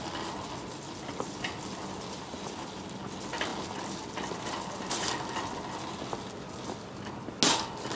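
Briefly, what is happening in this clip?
Shopping cart rattling as it is pushed along a store aisle.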